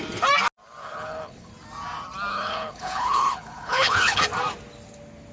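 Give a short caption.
A flock of Chinese geese honking, several birds calling over one another in runs of loud honks with short gaps between them.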